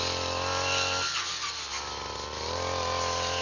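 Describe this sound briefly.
Backpack petrol brush cutter running hard.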